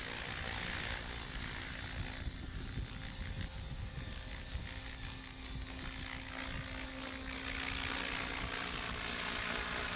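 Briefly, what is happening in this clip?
HobbyKing 600 electric RC helicopter in flight on a 6-cell pack: a steady rotor drone overlaid with a high, constant motor and gear whine.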